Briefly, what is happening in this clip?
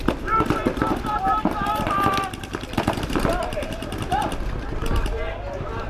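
Paintball markers firing in rapid strings during a speedball point, shot after shot with barely a pause, mixed with many voices shouting.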